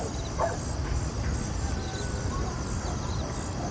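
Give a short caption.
Rural outdoor ambience: a steady high chirring of insects.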